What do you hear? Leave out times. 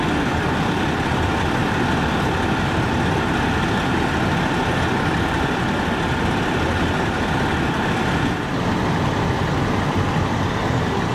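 Diesel engines of parked fire trucks running steadily at close range, a loud, even rumble with no siren or horn.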